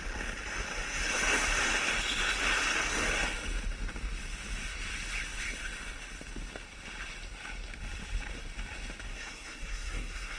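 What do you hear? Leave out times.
Hiss of packed snow scraping under a rider sliding down a groomed ski slope, with wind rumbling on the microphone.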